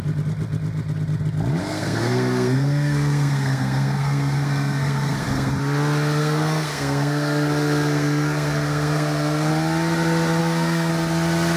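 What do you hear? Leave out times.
Snowmobile engine from the rider's seat, running loud and steady under way.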